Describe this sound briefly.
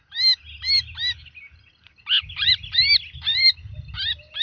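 Sooty-headed bulbul held in the hand, screaming in distress.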